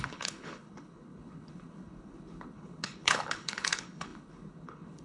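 Clear plastic parts bags crinkling as they are handled, with a little rustling in the first second and two short, louder crinkles about three and a half seconds in.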